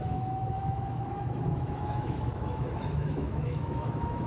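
Rubber-tyred Bombardier Innovia Monorail 300 train accelerating: a steady low rumble under a thin whine that rises slowly in pitch as the train gathers speed.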